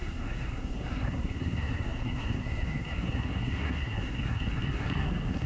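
Dirt bike engine idling steadily at a low level, a fast even low pulse with no revving.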